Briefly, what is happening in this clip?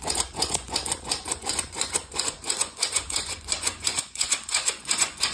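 Hand-crank flour sifter being turned, its rotating wires rasping flour through the mesh in rapid clicks. The clicking comes in three bouts.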